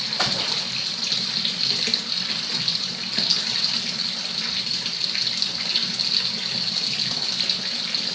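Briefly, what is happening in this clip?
Water pouring steadily into a tiled fish pond, like a running tap.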